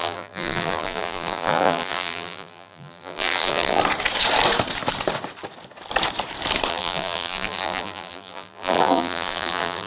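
Plastic shrink wrap on a trading-card box being slit with a box cutter and torn off, crinkling in several bursts a second or two long with short gaps. Near the end the foil card packs rustle as they are pulled out of the box.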